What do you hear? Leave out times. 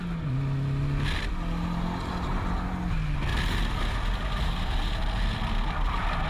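Turbocharged KA four-cylinder engine of a Nissan 240SX heard from inside the cabin, first running at a steady pitch.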